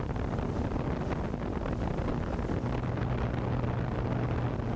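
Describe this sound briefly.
Quadcopter drone hovering: a steady rush of wind on the microphone with a low, even hum from the motors and propellers.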